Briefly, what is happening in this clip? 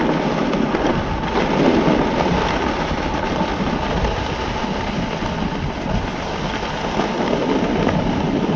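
Wind rushing over the microphone with the hiss of sliding on snow during a downhill ski run.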